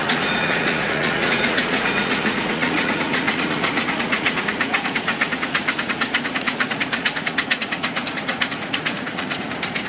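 Half-scale steam traction engine chuffing as it pulls a loaded wagon past, its exhaust beating rapidly and evenly, clearest about halfway through.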